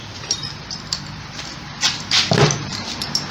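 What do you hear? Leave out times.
Scattered metallic clicks and clinks of hand tools, bolts and small parts being handled and tapped while a carburettor is fitted onto a Suzuki Alto cylinder head.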